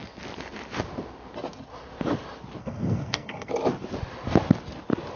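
Small metallic clicks and handling rustle as a bronze flange is fitted by hand onto a brass steam valve body and its nuts are run onto the studs with the fingers. Two sharp clicks about four and a half seconds in are the loudest.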